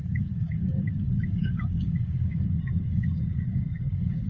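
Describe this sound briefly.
Inside a car cabin: steady low engine and road rumble.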